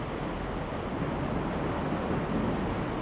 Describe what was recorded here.
sound of the waves, Zoom H2n MS+XY